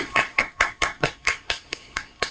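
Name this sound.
clapping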